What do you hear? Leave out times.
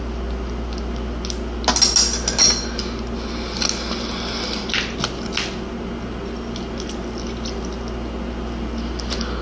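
Light clicks and knocks of a drinking glass, a plastic bowl and a spoon being handled and set down.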